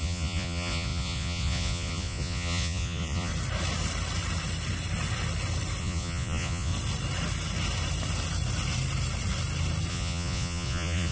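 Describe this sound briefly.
Gas welding torch flame hissing and rumbling steadily as filler rod is melted into a butt joint between two steel plates.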